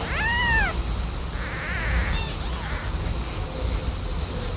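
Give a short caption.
Newborn kittens mewing: several thin, high-pitched mews that rise and fall.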